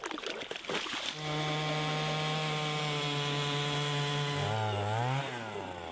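A shovel scrapes and splashes through slush in an ice hole. About a second in, a 10-inch power ice auger starts running hard and steady as it drills through lake ice. Near the end its pitch drops and wavers, then settles lower and quieter.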